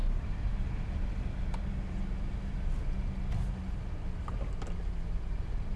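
Car engine and road noise heard inside the cabin, a steady low hum as the car rolls slowly forward, with a few faint clicks.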